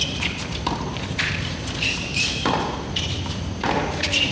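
Tennis rally: the ball is struck sharply by rackets and bounces a few times, about a second apart, while tennis shoes squeak briefly and repeatedly on the hard court.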